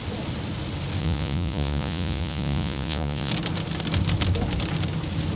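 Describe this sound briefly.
Heavy rain falling on a car's roof and windshield, heard from inside the cabin, over the low hum of the car driving on a wet road. The rain grows louder.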